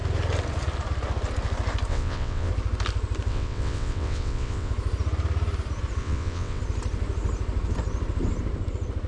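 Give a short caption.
Motor scooter's engine running steadily while it rides a rough dirt road, heard as an even low rumble with small scattered clicks and rattles.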